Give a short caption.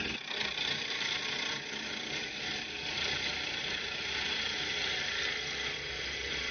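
Wood lathe running while a bowl gouge cuts into a spinning laburnum burl blank: a steady rasping cut over the motor's hum.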